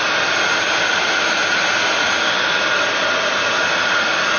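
Craft heat gun running steadily, blowing hot air to dry wet mica powder and soft gel paint: an even rush of air with a faint steady whine in it.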